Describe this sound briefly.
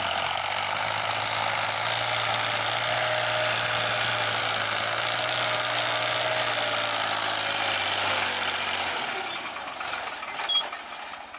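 New Holland tractor's diesel engine running steadily as it pulls a tine cultivator through the soil.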